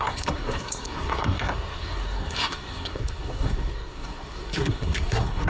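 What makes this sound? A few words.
car door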